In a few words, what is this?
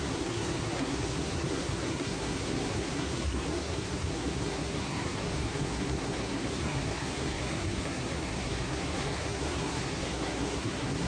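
river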